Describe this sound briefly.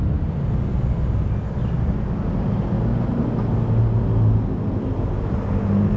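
Road traffic with a vehicle engine running.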